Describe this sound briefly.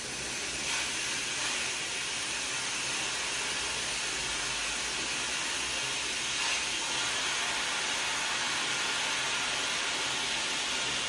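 Compressed air hissing steadily as it is blown through a car's water-filled cooling system, forcing the flush water out in a spray.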